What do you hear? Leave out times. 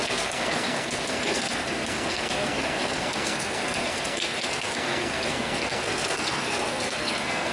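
Heavy rain falling steadily, with the sharp taps of many close drops striking a surface throughout.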